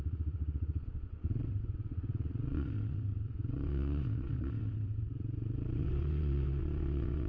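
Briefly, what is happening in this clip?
Yamaha Raptor 700R quad's single-cylinder four-stroke engine running on the move through its freshly repaired exhaust.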